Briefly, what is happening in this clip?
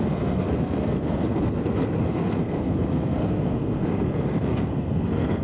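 Steady low rumble of a car driving along a paved road, tyre and road noise mixed with wind buffeting a microphone mounted on the outside of the car.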